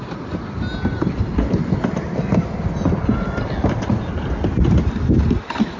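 Irregular low rumbling with scattered knocks from a Riblet fixed-grip chairlift chair riding downhill on the haul rope, mixed with wind on the microphone. A couple of faint, short, high calls come through over it.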